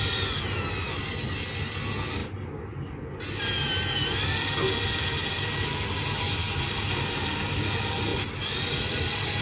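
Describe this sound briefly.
Small electric gear motors whining through the 3D-printed plastic gearboxes of an RC model tank as its turret traverses and its gun moves. The pitch glides up and down as the motor speed changes.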